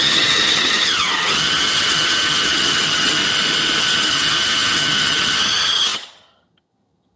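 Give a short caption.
Cordless drill with a 6 mm wood bit boring holes into the edge of an Ikea Kallax shelf divider.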